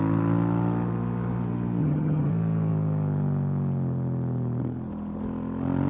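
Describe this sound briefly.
2018 KTM 790 Duke's parallel-twin engine with stock exhaust, heard while riding: its pitch climbs and falls repeatedly as the rider accelerates, shifts and rolls off.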